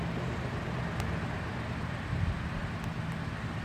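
Steady low background rumble with a faint hiss, with a couple of faint small clicks.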